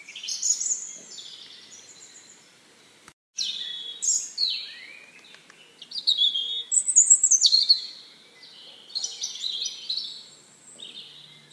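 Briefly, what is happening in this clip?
Songbirds singing, a string of short, high chirping and warbling phrases one after another with brief pauses between.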